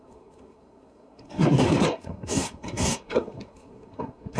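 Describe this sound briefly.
A few loud knocks and rattles.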